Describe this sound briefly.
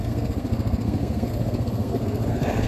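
Honda Rancher 420 ATV's single-cylinder engine running steadily at low speed while the quad rolls down a trail of loose rock.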